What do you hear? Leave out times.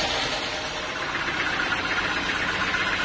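Band sawmill machinery running steadily.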